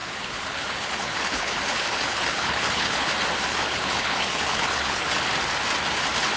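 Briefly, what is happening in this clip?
Heavy rainstorm.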